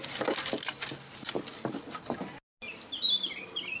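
Dry sticks and twigs cracking and snapping under a goat's hooves as it steps over a pile of brush. After a brief dropout about two and a half seconds in, a small bird chirps a quick run of short, high notes.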